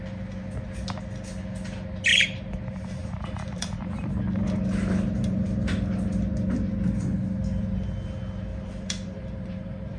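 Budgerigar giving one short squawk about two and a half seconds in, over a steady low hum that swells for a few seconds mid-way. Faint scattered clicks come from its claws gripping the mesh window screen.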